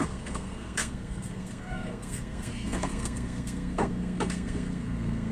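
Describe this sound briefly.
Scattered light clicks and taps over a low steady hum.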